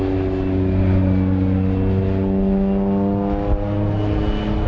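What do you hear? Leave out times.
Schweizer G-164B Ag-Cat crop-duster biplane flying low passes: its engine and propeller drone loudly.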